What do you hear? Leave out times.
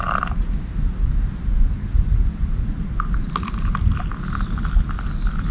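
A thin trickle of water poured from a metal mug into a collapsible bowl for black coffee.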